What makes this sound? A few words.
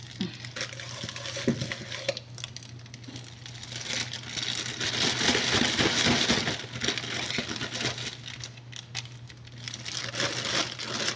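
plastic bag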